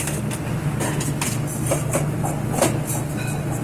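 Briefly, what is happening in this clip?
Scattered knocks and clatters of stainless-steel pans and containers being handled on walk-in chiller shelves, over a steady low hum.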